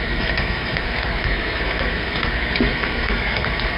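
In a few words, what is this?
stylus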